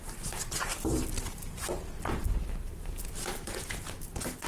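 A deck of tarot cards being shuffled by hand: irregular sharp clicks and snaps of the cards, with a couple of soft low thumps.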